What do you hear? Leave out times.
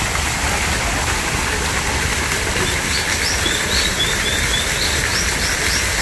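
Steady outdoor background noise with a low rumble and hiss.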